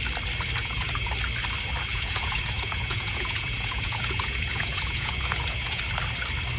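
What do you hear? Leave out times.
A stream trickling, with a steady chorus of crickets trilling continuously and unchanging throughout.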